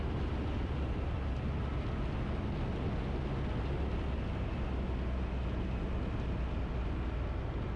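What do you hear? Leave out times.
Triumph Tiger 1200's three-cylinder engine running at a steady cruise, with a heavy rush of riding wind over the microphone.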